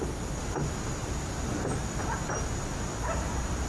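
A few short metallic clicks and scrapes, about one a second, from a wrench and pliers working nuts and washers on a threaded steel axle in a PVC kayak cart. Behind them is a steady high-pitched insect chorus.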